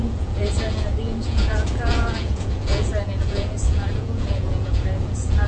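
Steady low rumble of a shuttle bus's engine running, heard from inside the cabin, under a woman's voice singing.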